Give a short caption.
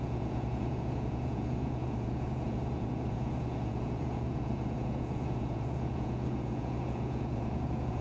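Fire company squad truck's engine idling, heard from inside its cab as a steady low drone.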